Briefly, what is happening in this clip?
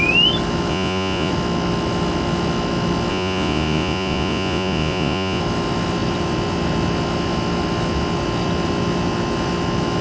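Whistling back and forth with a northern cardinal: bursts of clear slurred whistles, with steep falling notes.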